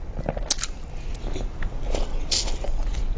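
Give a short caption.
A person chewing a crispy bite of food close to the microphone.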